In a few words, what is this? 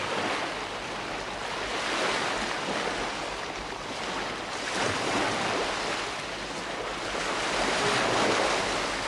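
rushing noise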